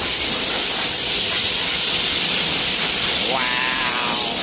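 Steady hiss of compressed air from hand-held air hoses blowing water off a freshly washed car. About three and a half seconds in there is a brief tone that rises and then holds for under a second.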